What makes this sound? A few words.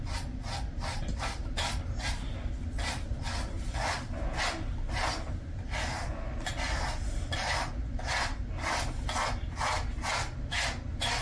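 dog brush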